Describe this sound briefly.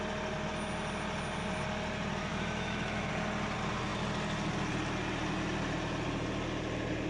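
Kioti NX6010 compact tractor's diesel engine running steadily at low speed while carrying a heavy load, growing gradually louder.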